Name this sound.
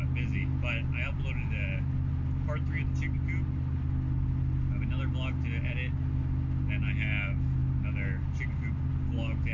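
car interior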